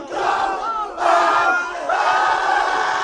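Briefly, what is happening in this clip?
A crowd of people yelling and shouting together in loud surges.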